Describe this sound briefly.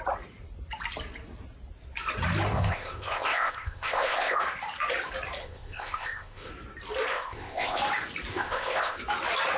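Floodwater on a house floor sloshing and splashing in irregular bursts, as someone wades through it.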